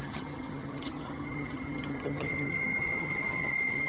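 Blackpool tram standing at the stop with its doors open: a steady low hum, a few knocks as someone steps aboard, and the door warning tone, a steady high beep that starts about one and a half seconds in and gets louder about a second later, signalling that the doors are about to close.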